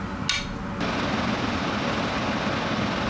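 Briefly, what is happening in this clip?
Wood being cut in a series of short shop clips: a table saw whining as its blade cuts through a board.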